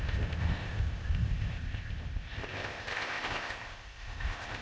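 Wind buffeting a GoPro MAX's microphone as a skier runs down a groomed slope, a steady low rumble. Over it, the hiss of skis scraping across packed snow, louder for about a second around three seconds in as the skier turns.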